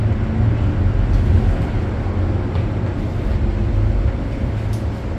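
Steady low rumble with faint background noise.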